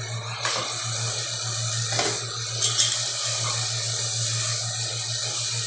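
Onion-tomato masala with water sizzling and bubbling steadily in a steel pot, with a few short knocks from the spatula and pot, and a steady low hum underneath.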